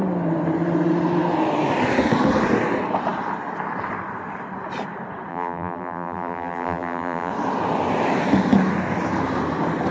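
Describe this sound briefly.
Street traffic: steady road noise with vehicles driving past.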